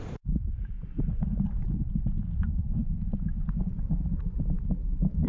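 Wind and lapping surf, then, after a sudden cut about half a second in, muffled underwater sound of shallow seawater: a low, dense rumble of moving water with scattered small clicks and pops.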